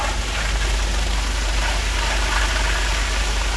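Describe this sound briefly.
Concrete pump's engine running steadily, a low rumble.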